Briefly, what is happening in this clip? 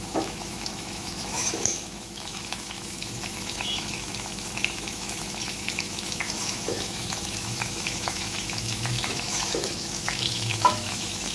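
Cut okra sizzling in hot oil in a kadai while a wire-mesh spider strainer scoops the pieces out, with scattered scrapes and clinks of the strainer against the pan.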